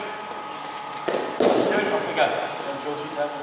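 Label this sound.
cricket ball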